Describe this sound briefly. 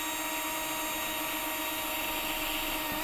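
Cordless drill with a 1 mm bit drilling a pilot hole.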